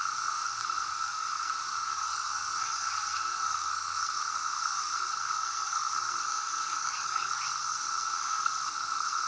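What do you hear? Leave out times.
Dense chorus of 17-year periodical cicadas: a steady, unbroken high drone.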